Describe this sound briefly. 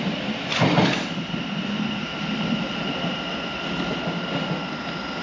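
Train running on the rails with a steady rumble and wheel clatter.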